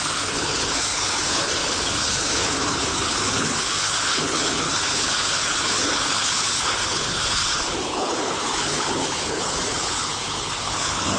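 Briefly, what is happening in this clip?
Self-serve car wash pressure wand spraying high-pressure water against a pickup truck's body panels: a loud, steady hiss over a low hum.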